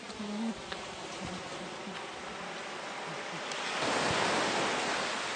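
Strong high-tide surf washing up the shore, with one wave surging in louder about three and a half seconds in.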